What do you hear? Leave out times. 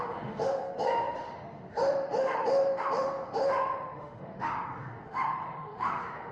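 Dogs barking in a shelter kennel.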